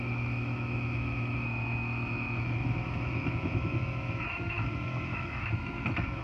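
Stair Friend stairlift drive motor and gearbox running along the rack: a steady low hum with a high whine above it. The hum eases about two seconds in, and a few light clicks come later.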